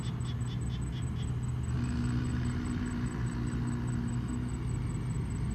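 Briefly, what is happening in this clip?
Bulldozer's diesel engine running steadily under load as it works sand.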